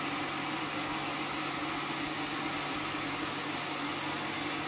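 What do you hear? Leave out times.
Band sawmill running steadily with an even machine hum.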